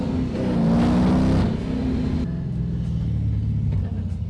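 LS3 6.2-litre V8 in a BMW E36, heard from inside the cabin, accelerating hard with its pitch climbing, then backing off about one and a half seconds in and running on lower and steadier.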